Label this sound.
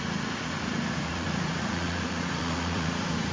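diesel train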